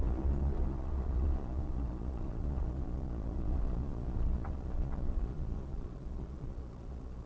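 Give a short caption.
Fiat Uno driving slowly through town, heard from inside the car: a steady low rumble of engine and road.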